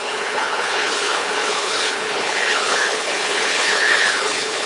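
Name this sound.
hand dryer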